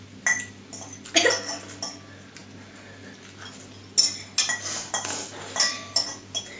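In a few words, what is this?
cutlery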